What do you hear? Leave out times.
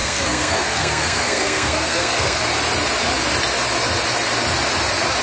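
Steady hiss of a flameworking torch flame at a glass bench.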